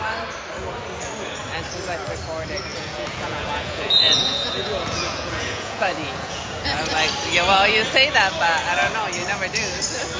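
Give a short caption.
Basketball bouncing on a hardwood gym floor as players dribble, the bounces echoing in a large hall. Voices from the court and sidelines run underneath, with a few short high-pitched squeaks.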